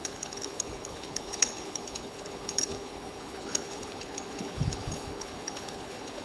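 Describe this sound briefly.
Light metallic clicks and clinks of a duplex timing chain and its steel sprockets being handled and worked onto the crankshaft gear.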